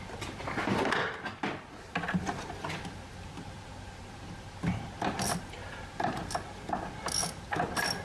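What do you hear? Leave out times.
Irregular clicks and knocks of hands working a rubber radiator hose back onto its fitting and fastening its metal hose clamp.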